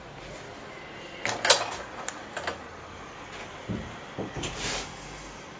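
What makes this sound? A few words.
object handling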